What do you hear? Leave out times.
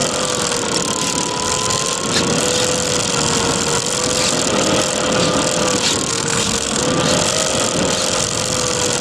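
Brushless electric motor and propeller of an E-flite Apprentice S 15e RC plane in flight, heard from on board over steady wind rush.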